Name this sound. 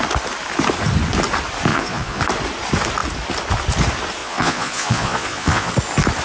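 footsteps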